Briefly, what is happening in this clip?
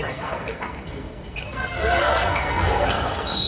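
Volleyball struck hard during a rally in a large indoor hall.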